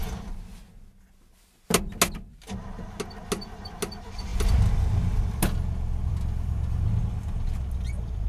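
1968 Chevy dump truck engine cold-started on the choke: the starter cranks it for a couple of seconds, it catches about four seconds in and settles into a steady idle.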